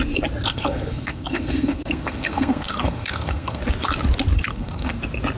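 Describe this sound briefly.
Someone chewing a crisp deep-fried loach roll wrapped in perilla leaf: faint, irregular crunches throughout.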